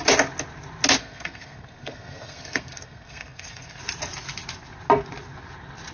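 Sharp plastic clicks and knocks from cutting a bag off a roll of vacuum-sealer film with the sealer's built-in sliding blade, with light rustling of the plastic film in between.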